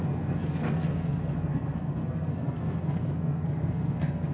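Fishing boat's engine running steadily, a constant low hum.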